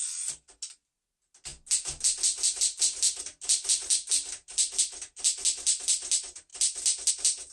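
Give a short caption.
1940 Royal Signet manual typewriter being typed on.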